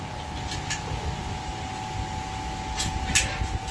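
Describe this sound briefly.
A hand-held framer's staple gun firing fasteners into the backing board of a picture frame.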